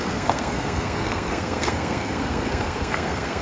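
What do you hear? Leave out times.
Steady rush of flowing river water, with scattered crackles and snaps of footsteps on dry leaves and twigs.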